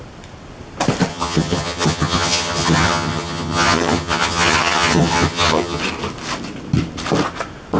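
Plastic bag crinkling, with cardboard and foam packing rustling and knocking, as a bagged box is lifted out of a cardboard shipping carton. It starts about a second in and is loudest about three and a half to four and a half seconds in.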